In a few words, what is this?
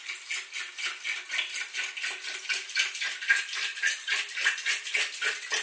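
pouring cola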